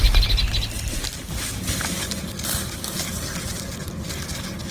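A bird gives a quick run of repeated high chirps that stops about a second in, over a low rumble that fades at the same time. After that, faint outdoor background with light rustling.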